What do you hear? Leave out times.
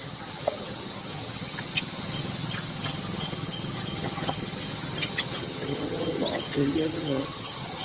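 A steady, high-pitched chorus of insects droning without a break.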